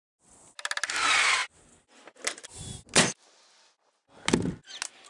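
Silence for about a second, then a rapid run of short, unrelated clicks, knocks and noisy bursts, each cut off abruptly as one clip gives way to the next.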